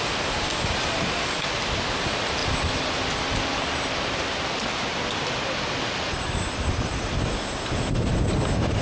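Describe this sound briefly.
Wind buffeting the microphone in gusts, loudest in two stretches.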